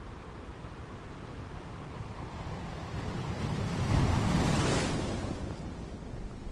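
Ocean water rushing: a steady wash of water noise that swells into one loud wave-like surge about three and a half seconds in, then dies back down a second or so later.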